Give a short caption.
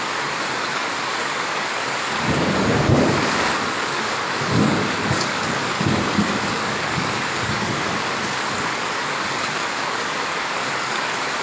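Heavy rain pouring steadily on trees and grass.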